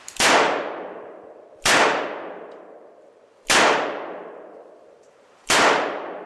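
Smith & Wesson Model 10 .38 Special revolver firing four shots in slow, aimed fire, about one and a half to two seconds apart. Each shot is followed by a ringing echo under the range's steel roof that dies away over about a second.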